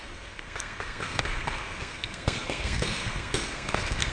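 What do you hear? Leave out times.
Paintball markers firing: a run of sharp, irregular pops over the close rub and knock of gear against the microphone.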